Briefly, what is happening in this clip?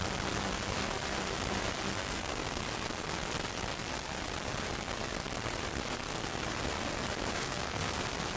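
A loud, even wall of noise from dozens of overlaid, sped-up copies of the same meme clip playing at once, so that no single sound can be picked out.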